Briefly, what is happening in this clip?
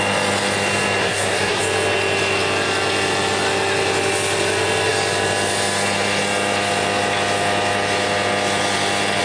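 Hydrovac excavator truck on a CAT CT660 chassis running its vacuum system while digging, a steady machine whine over a rushing hiss as the hose sucks soil from the hole.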